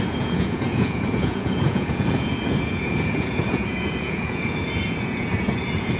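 Superfast Express's passenger coaches rolling past at speed: a steady rumble of steel wheels on rail with sharp clicks and a thin high squeal from the wheels. The sound cuts off abruptly near the end.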